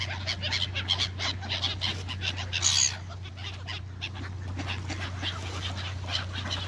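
A crowd of gulls and Canada geese calling over thrown food, with many short overlapping squawks and honks. One loud, shrill call comes about two and a half seconds in.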